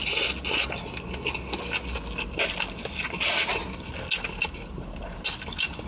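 A person chewing a mouthful of stir-fried noodles close to the microphone: irregular wet smacks and clicks, faint.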